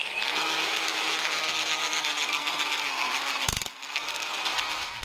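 Hand-held power tool spinning the welded hex of a mechanical bottle jack, running its ram up: a steady motor whine over a mechanical rattle. There is a short knock and a brief dip just before four seconds in.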